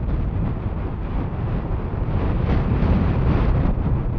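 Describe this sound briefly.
Wind buffeting the camera's microphone.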